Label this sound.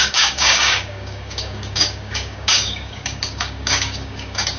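spoon and strainer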